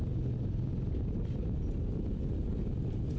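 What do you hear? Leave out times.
Small motorcycle running at a steady, easy pace, a loud, even low rumble with no revving up or down.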